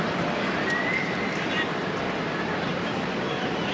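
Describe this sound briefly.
Large stadium crowd making a steady din of voices and cheering.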